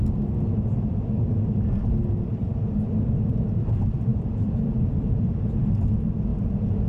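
Car cruising on an expressway: a steady, low rumble of road and engine noise.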